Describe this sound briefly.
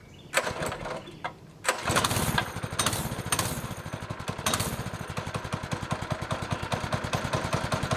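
Cold 6.5-horsepower single-cylinder go-kart engine on choke, being started.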